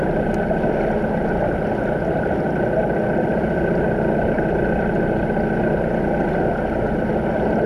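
Steady underwater noise in a swimming pool, heard through a submerged camera: a dense, even rumbling wash with a thin steady hum running through it.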